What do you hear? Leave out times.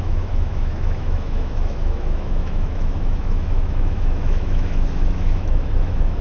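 Low, steady rumble of the 768-foot lake freighter John G. Munson under way as she gains speed through the ship canal. It grows gradually louder as the stern draws near, with a faint steady hum above it.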